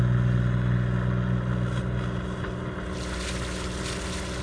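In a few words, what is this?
diesel engine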